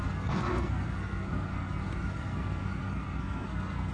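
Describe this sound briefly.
Hydraulic excavator's diesel engine running steadily under work.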